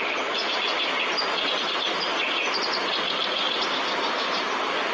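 Oriental reed warbler singing a run of rapid, chattering repeated notes from about half a second in until nearly four seconds, over a steady background hiss.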